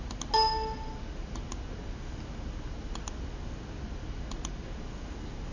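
Computer mouse clicks, mostly in quick pairs, every second or so, as dialog boxes are clicked through. About half a second in there is one short, bright chime that fades quickly.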